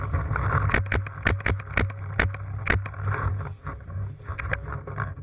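A paintball player running through dry pine woods, heard through a camera mounted on the marker: sharp knocks about twice a second over rustling and a low rumble of handling noise, easing off near the end.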